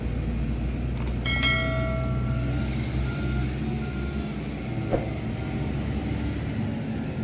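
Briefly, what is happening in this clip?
Heavy diesel machinery, a crawler excavator and a dump truck, running steadily while the excavator loads the truck.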